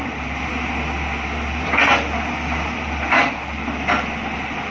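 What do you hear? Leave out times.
Tracked hydraulic excavator digging: a steady low engine hum with irregular metallic clanks and rattles from the bucket and arm as it works. The hum drops away for a moment late on.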